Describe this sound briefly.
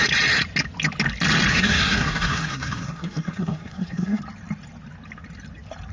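Water draining from a stainless steel sink waste through its trap and down a long pipe into a bucket.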